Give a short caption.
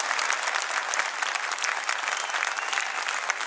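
A large seated audience applauding steadily: dense, continuous clapping from many hands.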